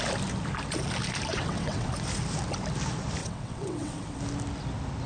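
A hooked black bass splashing and thrashing at the water's surface: one big splash at the start, then smaller splashes over the next few seconds that die away.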